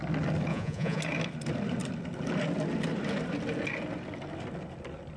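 Hard plastic wheels of a toddler's foot-pushed ride-on toy motorbike rolling over asphalt: a continuous rumbling rattle with scattered clicks, fading near the end as the bike moves away.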